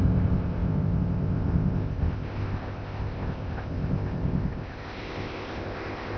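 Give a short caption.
Wind buffeting the microphone: a continuous low rumble that swells and eases with the gusts.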